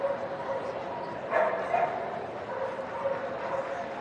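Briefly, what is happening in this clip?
Dogs barking.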